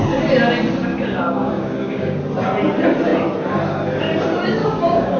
Český Krumlov, Tschechische Republik - Vlašský dvůr
Vlašský dvůr, Dlouhá 32, 38101 Český Krumlov